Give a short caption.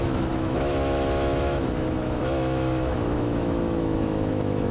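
Small engine of a homemade airplane-bodied car, heard from the driver's seat while driving.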